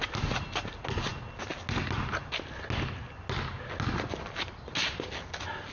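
Basketball dribbled on a concrete court: about six sharp bounces at an uneven pace, roughly one every half second to second, ending about four seconds in.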